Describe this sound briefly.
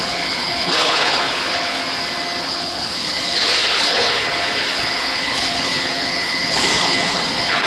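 Hydraulic flying cut-off shear on a U-profile forming line running: a steady machinery hum with four louder surges of noise.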